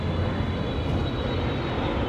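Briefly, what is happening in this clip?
Boeing 777-300ER's GE90 turbofan engines passing low overhead on landing approach.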